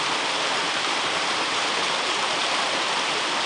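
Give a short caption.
Small waterfall pouring over rocks: a steady, even rush of falling water.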